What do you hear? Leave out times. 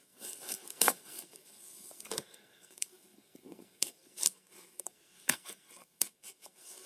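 Cardboard delivery box being torn open by hand: irregular rips, scrapes and crinkles of cardboard and packing.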